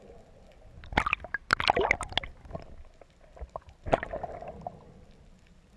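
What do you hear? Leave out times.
Water sloshing and gurgling around a camera held at and below the sea surface, coming in irregular surges with muffled low rumbles and sharp clicks.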